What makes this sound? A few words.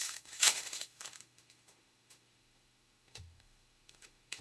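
pack wrapper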